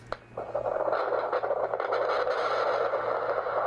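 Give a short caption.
Handheld Doppler probe over the jaw joint, heard through its speaker: a click.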